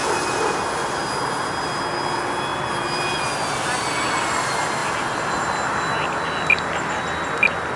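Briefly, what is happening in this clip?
Electric motor and propeller of a Durafly T-28 V2 radio-control plane whining in flight, the pitch wavering slowly up and down as it flies around.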